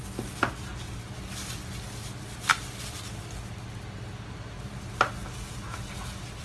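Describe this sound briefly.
Marinated chicken pieces being lifted from a glass bowl and laid into a Tefal ActiFry air fryer pan by a gloved hand.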